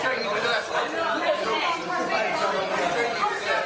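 Many people chatting at once in a large hall: overlapping crowd babble, with no single voice standing out.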